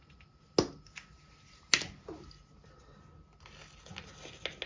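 Small plastic clicks from a spice jar being handled and opened to get at the thyme: two sharp clicks about a second apart, then a few lighter ticks near the end.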